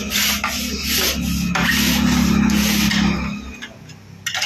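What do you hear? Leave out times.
Plastic cover of an LED tube light being slid and pressed onto its base.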